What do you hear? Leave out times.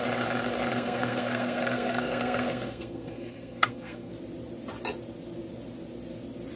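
Small watchmaker's lathe motor humming steadily as it spins a steel screw blank being filed and turned with a graver.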